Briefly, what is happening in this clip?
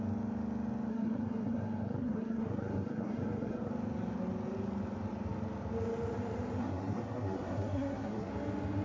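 Berlin S-Bahn class 485 electric train pulling away from a station, heard inside the passenger car.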